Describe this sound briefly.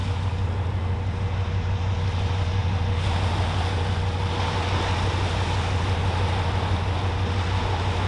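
Steady low engine drone of a passing ro-ro freight ferry.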